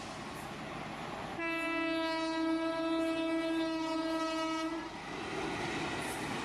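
Indian Railways WAP-4 electric locomotive sounding one steady horn blast of about three seconds, starting about one and a half seconds in. The horn sounds over the steady running noise of the locomotive and its passenger coaches passing through a station without stopping.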